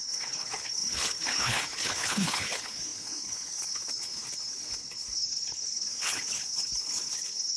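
Forest insects keep up a steady high-pitched drone. Over it come a few short rustles and scrapes of dry leaf litter and soil as mushrooms are cut out and handled.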